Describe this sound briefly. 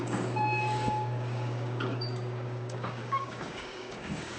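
Elevator running: a steady low hum and rumble as the car moves.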